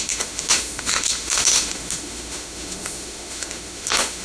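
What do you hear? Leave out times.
Crinkling and tearing of Kinder Joy packaging as it is handled: the peel-off lid of the toy pod, the small paper wrappers and the folded leaflet. The crackles come in scattered clusters.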